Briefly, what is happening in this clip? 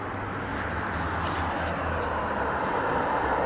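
Street traffic: a vehicle passing by.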